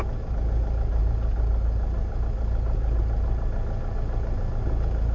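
Piston engine and propeller of a light single-engine plane running steadily at low power, a constant low drone heard up close from the engine cowling.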